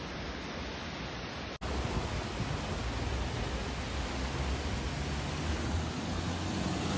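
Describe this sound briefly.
Fast, shallow river water rushing over rocks, with 4x4 engines running low underneath.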